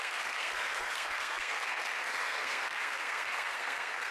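An audience applauding: dense, steady clapping from many people.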